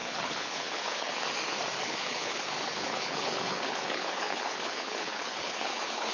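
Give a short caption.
Heavy tropical rain falling steadily, drops pattering on an umbrella overhead.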